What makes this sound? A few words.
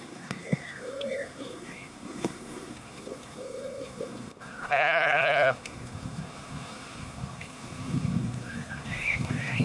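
sheep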